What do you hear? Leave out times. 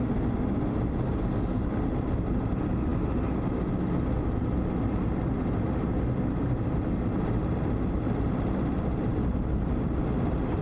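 Steady road and engine noise of a moving car heard from inside the cabin.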